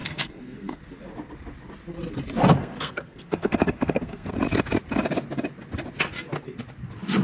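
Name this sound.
angle grinder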